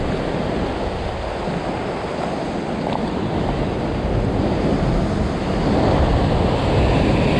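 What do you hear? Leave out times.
Ocean swell surging and breaking into whitewater against a sandstone rock ledge.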